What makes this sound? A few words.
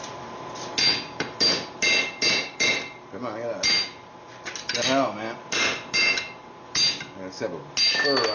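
hammer on anvil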